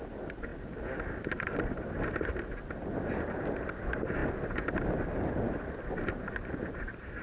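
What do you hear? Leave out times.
Wind rushing over an action camera's microphone while riding downhill, with the scraping hiss of sliding over powder snow and scattered small ticks and knocks.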